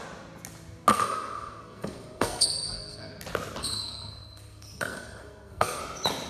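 Pickleball rally: a series of sharp hollow pops from paddles striking a plastic pickleball and the ball bouncing on concrete, about eight to nine hits at irregular spacing, each echoing in the large barn. Sneakers squeak briefly on the concrete floor a few times between hits.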